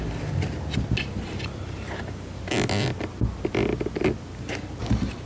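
Plastic zip tie being worked around the cloth polishing bonnet of a cordless buffer: faint scattered clicks and handling, with a short zipper-like rasp about three seconds in as the tie is pulled through its ratchet to hold the bonnet on.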